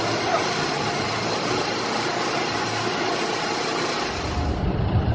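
Sky Wheel roller coaster train running up its steep steel track: a steady rushing rumble of wheels on rails. Near the end a deeper rumble comes in.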